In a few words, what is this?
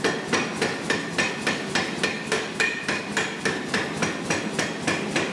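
forging hammer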